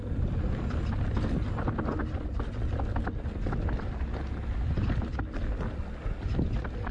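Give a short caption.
Wind buffeting the microphone while riding a bike down a rough trail, with steady rattles and knocks from the bumps.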